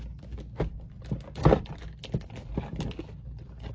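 Handling noise from a sealed cardboard box of trading-card packs: a run of light taps, clicks and rustles, with one louder knock about one and a half seconds in.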